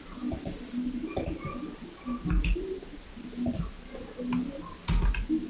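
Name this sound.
keyboard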